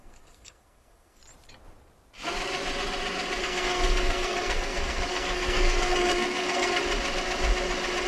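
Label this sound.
electric hoist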